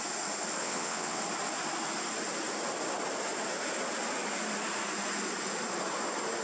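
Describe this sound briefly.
Tropical forest ambience.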